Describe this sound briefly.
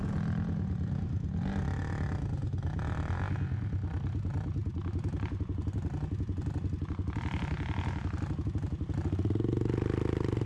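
Dirt bike engine running as the bike is ridden up a rocky trail, its revs rising and falling.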